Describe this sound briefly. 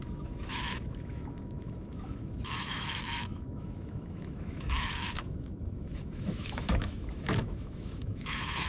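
Conventional fishing reel cranked in repeated short bursts, a whirring each time the line is reeled in against a fish on the bent rod, over a steady low rumble.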